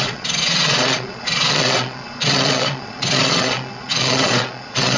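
Hollowing tool with a Simon Hope 6 mm cutter on a bar scraping wood inside a spinning horse chestnut hollow form on the lathe, in repeated cutting strokes about once a second.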